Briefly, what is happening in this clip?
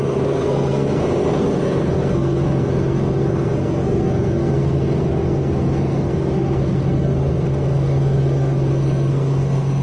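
Helicopter engine and rotor running steadily through take-off, heard from inside the cabin, with a strong steady low hum.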